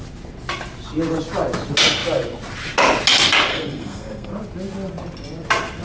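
Sharp clacks of wooden fighting sticks landing hits in stick-fighting sparring: one about one and a half seconds in, a quick run of three a second later, and a last one near the end.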